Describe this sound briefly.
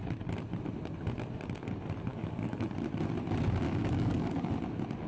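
Aerial fireworks display.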